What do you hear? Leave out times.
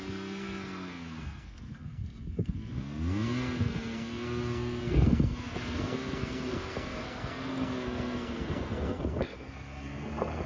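Turbocharged three-cylinder engine of a Can-Am Maverick X3 XRS side-by-side revving hard again and again, its pitch climbing, holding and dropping with each run, as 30-inch steel saw-blade wheels dig through dirt in 4x4 diff lock.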